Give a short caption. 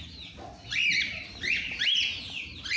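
A flock of cockatiels chirping and calling over one another without pause, mostly short high chirps.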